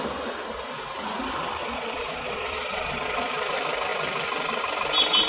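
Vehicle engines idling in stopped city traffic, a steady low rumble and hum. There are two brief louder sounds near the end.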